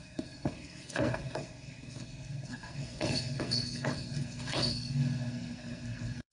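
Plastic spoon stirring ground beef, peas and carrots in a nonstick skillet, giving a few faint scrapes and light knocks against the pan.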